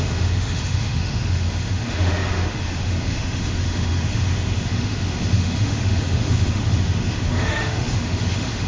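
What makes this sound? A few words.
freight train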